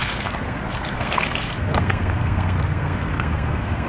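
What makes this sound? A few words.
river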